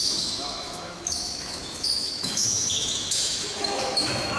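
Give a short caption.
Basketball game sounds on an indoor court: the ball being dribbled, sneakers squeaking in short high chirps, and players calling out.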